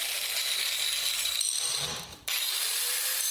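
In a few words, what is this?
grinder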